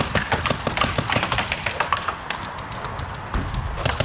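Mechanical paintball markers firing rapid shots across the field, a dense patter of sharp pops. The shots thin out for about a second past the middle, then come thick and fast again near the end.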